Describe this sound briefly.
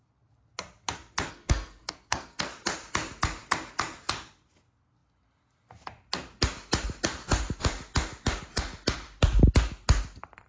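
Hammer tapping on a block of wood held against a PVC pipe, driving a metal dust cap onto a wheel hub.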